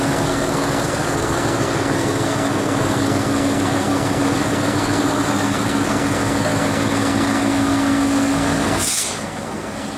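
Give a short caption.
FCCA diesel-electric locomotive 533 running close by as it slowly hauls container flatcars, its engine giving a steady hum.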